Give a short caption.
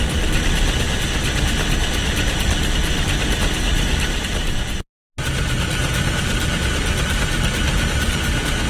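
Small electric motor of the ROKR LKA01 wooden steam traction engine model running steadily, driving its gear train.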